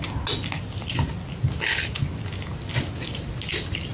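Persian cat eating wet canned cat food: faint, irregular wet chewing and mouth smacks.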